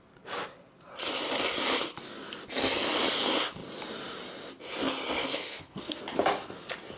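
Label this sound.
slurping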